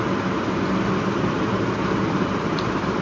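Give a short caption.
Steady low rumbling background noise that holds even throughout, with a couple of faint clicks.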